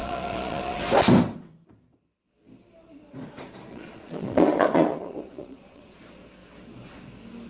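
Driver striking a golf ball: one loud, sharp hit about a second in. A few more loud knocks follow around the middle.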